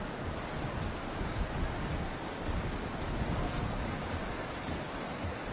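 Wind buffeting the microphone on a moving boat: a steady rushing noise with an uneven low rumble.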